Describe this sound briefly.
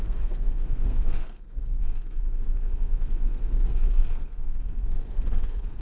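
Camping car driving at road speed: a steady low rumble of engine and tyre noise.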